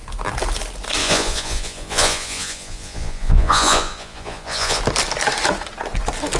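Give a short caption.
Foil trading-card packs and a cardboard box being handled: irregular crinkling of foil wrappers, rustling and light knocks as packs are taken out and stacked.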